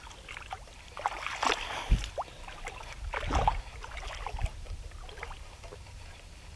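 Wind rumbling on the microphone of a body-worn camera, with a few soft knocks and bumps about two, three and a half and four and a half seconds in.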